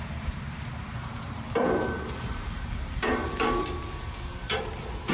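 Metal spatula scraping and clanking on a steel griddle top as it pushes diced Canadian bacon across the cooktop: about five sharp strikes, some ringing briefly, the loudest near the start and near the end.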